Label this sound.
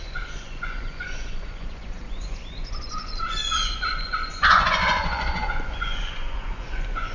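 turkey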